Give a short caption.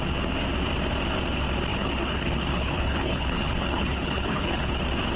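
Inside a NovaBUS RTS transit bus standing still with its engine idling: a steady low engine hum with cabin noise over it, unchanging throughout.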